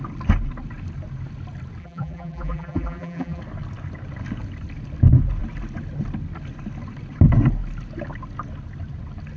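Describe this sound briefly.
Kayak being paddled: water splashing and dripping from the paddle strokes over a steady low rumble, with about six loud, sharp thumps scattered through.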